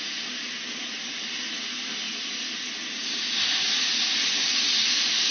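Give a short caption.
Standing steam tank locomotive, Met No. 1, blowing off steam.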